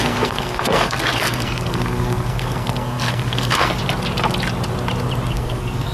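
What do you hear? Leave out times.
Plastic shrink-wrap bag crinkling in a few short bursts as a whole chicken in it is handled and dipped into hot water to shrink the bag. Under it is a steady low hum.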